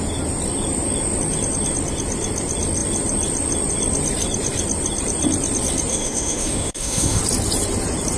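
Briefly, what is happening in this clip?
Water poured from a plastic jug splashing and dripping onto a freshly plucked, scalded chicken as it is rinsed and rubbed by hand.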